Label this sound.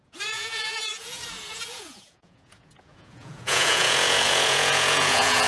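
jigsaw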